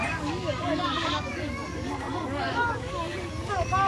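Several people talking, the voices indistinct and overlapping, over a steady low hum.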